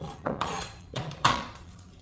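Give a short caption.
Dishes and utensils clattering as they are handled on a kitchen counter.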